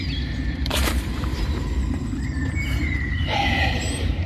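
Outdoor background noise: a steady low rumble, with a sharp click about a second in and a few short, faint high-pitched chirps.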